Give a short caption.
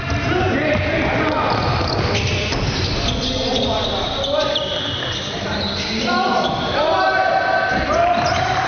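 Basketball bouncing on a gym floor during play, with players' indistinct voices and calls ringing in a large hall.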